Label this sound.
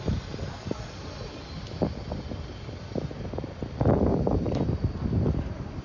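street traffic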